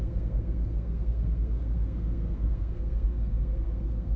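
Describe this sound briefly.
Steady engine and tyre rumble heard from inside a car cruising on an open road.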